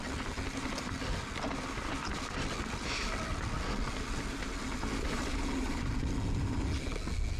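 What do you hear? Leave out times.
Mountain bike running fast down a dirt trail: wind buffeting the action camera's microphone over the rolling noise of knobby tyres on dirt, with scattered clicks and rattles from the bike. The tyre noise drops out briefly a few times.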